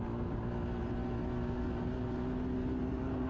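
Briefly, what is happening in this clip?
Honda motorcycle engine running under way.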